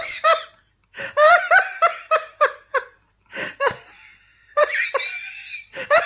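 High-pitched laughter in several quick fits of short, rising syllables, with brief pauses between them.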